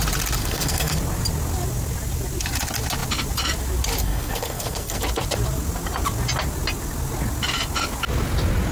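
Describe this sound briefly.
Irregular groups of sharp metallic clicks and clinks as a steel sleeve, shaft and new bearing are handled and pressed together on a press bed to fit the bearing onto a power steering pump shaft, over a low steady rumble.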